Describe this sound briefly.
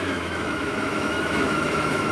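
Countertop blender motor running at speed, puréeing garlic, onion, parsley and dill with water.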